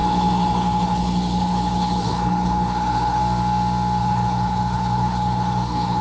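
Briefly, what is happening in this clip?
Kennametal Mill 4-12 KT tangential milling cutter taking a steady cut in metal on a CNC mill. It makes a constant machining drone with a strong high whine that holds the same pitch throughout.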